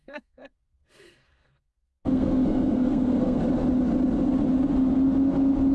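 A few short choppy pitched sounds, then near quiet. About one and a half seconds in, a Yamaha WaveRunner 1200 jet ski's two-stroke engine cuts in abruptly, running steadily at speed with a strong steady drone.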